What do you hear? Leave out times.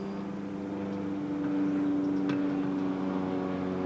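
A motor vehicle engine running with a steady drone.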